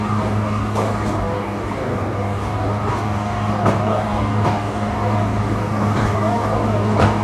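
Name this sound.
machinery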